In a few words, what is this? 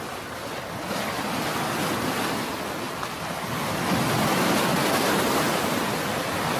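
ocean waves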